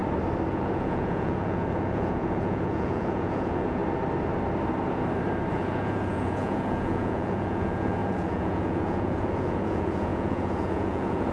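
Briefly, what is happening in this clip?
KiHa 75 diesel railcar running steadily between stations, heard from inside the car: an even drone of its diesel engine and running gear with wheel-on-rail noise, holding level throughout.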